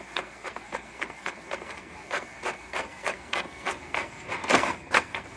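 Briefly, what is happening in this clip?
Inkjet printer's print-head carriage shuttling back and forth across the page, making a rapid, regular ticking run with a few louder clatters and short pauses between passes.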